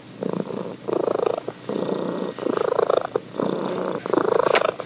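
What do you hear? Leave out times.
Domestic cat purring while asleep.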